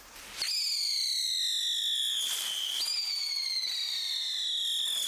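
Two Röder Feuerwerk Heulsusen, small screaming whistle fireworks that spin up into the air, whistling loudly. A shrill whistle starts about half a second in and slowly falls in pitch, and a second whistle cuts in about two and a half seconds in and falls the same way.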